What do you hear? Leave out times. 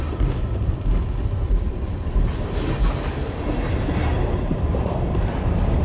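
Freight cars of a Norfolk Southern train rolling directly over a microphone set between the rails: a loud, continuous low rumble with repeated clacks of steel wheels on the rail.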